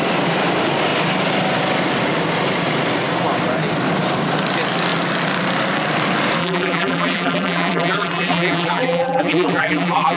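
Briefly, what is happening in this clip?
A pack of quarter midget race cars' small single-cylinder Honda 160 engines running together, a steady continuous buzz as the cars circle the track.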